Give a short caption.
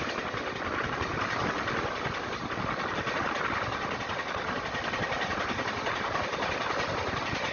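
Express passenger train running at speed: a loud, steady rush of wheel and wind noise.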